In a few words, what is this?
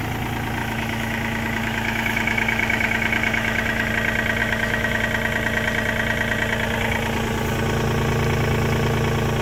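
excavator engine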